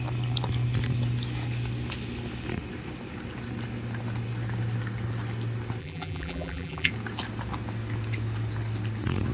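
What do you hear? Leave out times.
Cats eating tuna: faint, irregular chewing and licking clicks over a low, steady hum.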